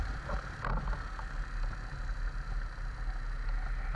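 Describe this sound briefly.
Junak motorcycle riding along a road: steady engine and wind noise on the bike-mounted camera.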